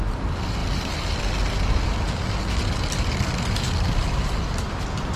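City street traffic: the steady low rumble of a heavy road vehicle's engine, such as a bus or lorry, with faint light ticks above it in the second half.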